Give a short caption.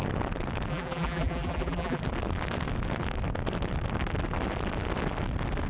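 Steady wind noise on the microphone over the running engine and water of a passenger ferry under way.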